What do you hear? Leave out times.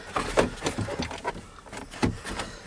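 Plastic instrument cluster and dash trim of a Dodge Ram pickup being worked loose by hand: scattered clicks, knocks and rubbing of plastic.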